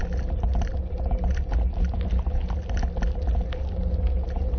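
Bicycle tyres rolling over a gravel trail: rapid, irregular crackling of grit under the tyres over a steady low wind rumble on the microphone, with a faint steady hum.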